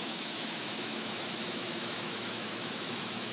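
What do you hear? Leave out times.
Steady, loud industrial machine noise at an overlay-welding setup.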